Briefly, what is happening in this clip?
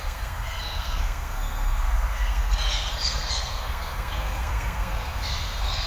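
Birds calling, in scattered short calls, over a steady low rumble of outdoor ambience.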